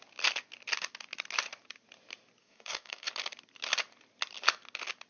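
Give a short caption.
A 2x2 Rubik's cube being turned fast during a speedsolve: rapid plastic clicking and clacking of the layers, in spurts with short pauses between them.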